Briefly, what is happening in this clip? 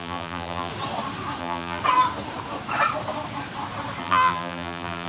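Chickens clucking.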